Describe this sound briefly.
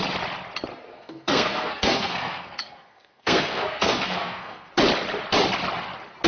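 Gunfire: about twenty single shots, each a sharp crack that rings out in a long echo.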